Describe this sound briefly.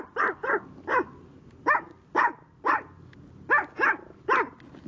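A small Chihuahua-type dog barking repeatedly, short sharp barks in quick bunches of two or three, about a dozen in all.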